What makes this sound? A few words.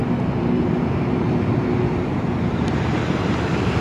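traffic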